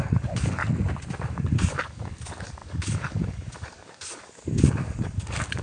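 Footsteps on beach sand, about two steps a second, with a low rumble beneath and one heavier step about four and a half seconds in.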